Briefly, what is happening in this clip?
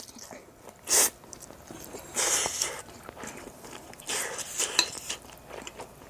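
A person eating instant ramen.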